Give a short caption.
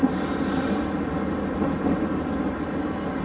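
Steady running noise of a vehicle heard from inside: an even low drone that holds at one level throughout.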